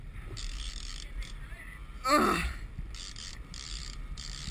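Daiwa fishing reel being cranked hard in short bursts, gears and handle ratcheting as line is winched in on a hooked albacore under load. About halfway through comes a brief, louder falling glide in pitch.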